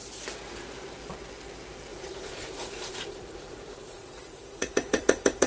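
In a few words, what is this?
frying pan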